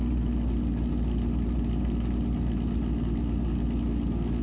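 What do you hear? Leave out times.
Lancia Stratos rally car's mid-mounted Ferrari Dino V6 idling, heard close to its exhaust pipes. The note is steady.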